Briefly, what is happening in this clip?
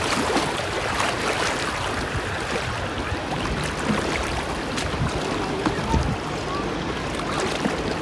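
Lakeside ambience: a steady wash of water lapping against the shore, with faint voices of people in the distance.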